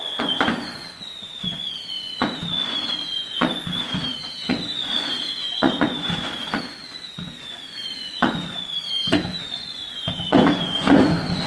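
Aerial fireworks shells bursting in a series of sharp bangs, trailed by crackle, coming faster and louder from about ten and a half seconds in. A high whistle falling in pitch repeats about once a second throughout.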